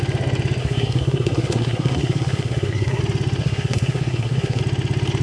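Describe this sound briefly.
2010 Triumph Bonneville's 865 cc parallel-twin engine running with an even pulse as the bike rolls up slowly and stops.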